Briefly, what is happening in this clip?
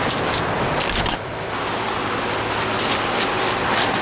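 Fresh ears of corn being trimmed against a fixed cutting blade: sharp chops and snaps at irregular intervals over the rustle of green husks and steady background noise.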